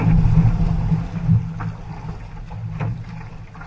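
Outrigger canoe running through choppy water: wind buffets the microphone with a heavy rumble, and water rushes along the hull, with a few short splashes from paddle strokes.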